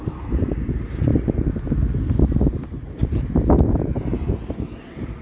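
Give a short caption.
Wind buffeting the microphone, a low rumbling noise that rises and falls in gusts, with a few faint knocks.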